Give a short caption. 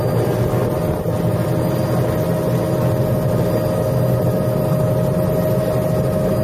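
Helicopter turbine engine and rotor running at idle on the ground, heard from inside the cabin: a steady high whine over a low rumble.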